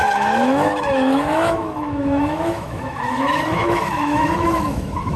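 Toyota GR Supra's tyres squealing as it spins donuts, the squeal wavering up and down in pitch over the noise of the engine and spinning tyres. It fades near the end.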